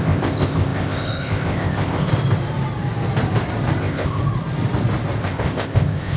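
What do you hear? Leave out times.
Miniature park train running along its track, heard from an open passenger car: a steady low rumble of wheels on rails with occasional clicks over the rail joints.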